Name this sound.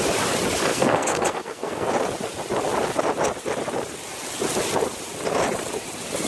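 surf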